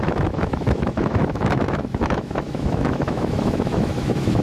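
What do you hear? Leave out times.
Wind buffeting the camera microphone aboard a rigid inflatable boat under way, a loud gusty rumble.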